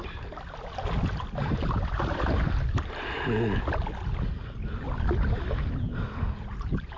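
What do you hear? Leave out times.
Wind buffeting the microphone with water sloshing and swishing as someone wades through shallow, grassy marsh water; the loudness rises and falls unevenly.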